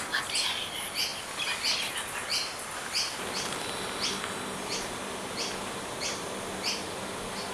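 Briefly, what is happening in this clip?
Outdoor ambience.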